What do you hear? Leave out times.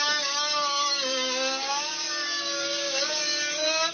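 A cut-off wheel cutting into the sheet-metal rear quarter panel of a Pontiac Firebird.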